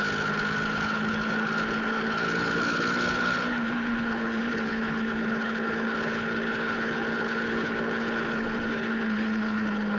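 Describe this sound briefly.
Rieju Marathon Pro supermoto's engine running at steady riding revs, its pitch stepping up and down a few times.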